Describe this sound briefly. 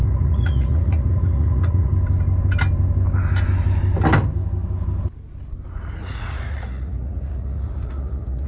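Pickup truck engine idling steadily, heard loud from beside the rear bumper, with light metal clicks and clanks at the hitch.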